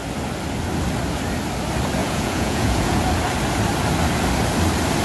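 Ocean surf washing in over the shallows: a steady rushing hiss of breaking waves and foaming water that builds slightly in loudness, with a low rumble underneath.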